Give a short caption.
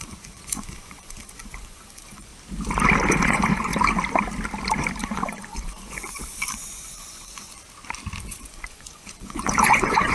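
Scuba diver breathing underwater through a regulator.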